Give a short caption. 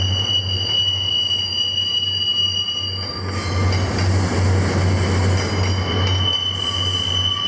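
Loaded grain hopper wagons rolling past at close range.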